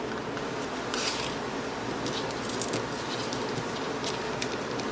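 A few soft rustles of a paper envelope template being handled and slid on a table, the clearest about a second in, over a steady low background hiss.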